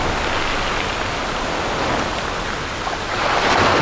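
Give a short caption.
Surf on a shingle beach: the wash of one wave fades away.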